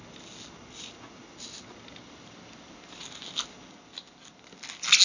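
Plastic cling film crinkling and rustling as it is stretched and smoothed by hand over a square metal cake ring, in short bursts about three seconds in and loudest near the end. Before that, a few soft swishes.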